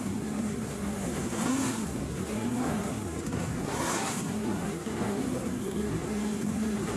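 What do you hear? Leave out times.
Can-Am ATV's V-twin engine revving up and down over and over, with short drops back toward idle, as it fights to pull out of thick mud it is stuck in.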